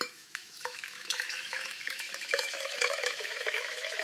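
Sparkling water poured from a plastic bottle into a glass and fizzing, with the pouring tone rising slowly as the glass fills. A few sharp clicks near the start.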